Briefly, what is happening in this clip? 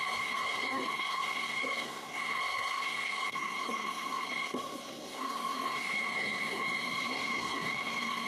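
Table saw running with a steady tone, cutting through a round wood slab in two stretches of rough sawing noise.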